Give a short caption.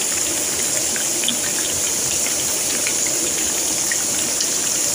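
Breaded chicken nuggets deep-frying in hot oil: a steady sizzle with scattered small pops and crackles.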